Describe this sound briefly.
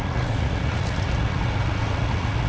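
Truck engine idling steadily with a low, even hum.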